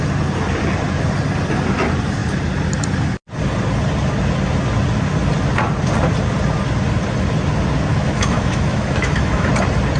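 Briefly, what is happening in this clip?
Semi-truck diesel engine idling with a steady low rumble. A few sharp metallic clicks come from the trailer's landing-gear crank as it is turned to raise the legs.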